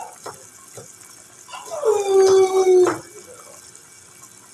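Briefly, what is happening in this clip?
A pot of noodle soup boiling, faint and steady, with a few light clicks.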